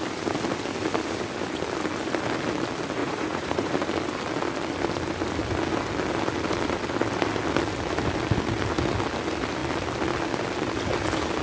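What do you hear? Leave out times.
Heavy rain falling steadily on flooded rice paddies, a dense even hiss of drops on water.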